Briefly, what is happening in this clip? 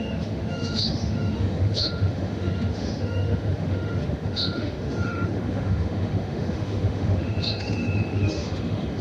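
Seaside ambience: a low steady noise of wind and water.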